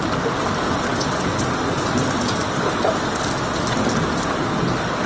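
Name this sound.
thunderstorm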